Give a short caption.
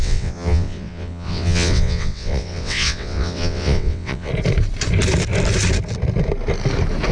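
Skis sliding and scraping over crusty snow, loud and uneven in surges, over a low rumble of wind on the camera microphone.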